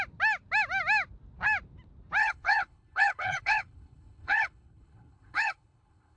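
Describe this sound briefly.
Snow goose calls.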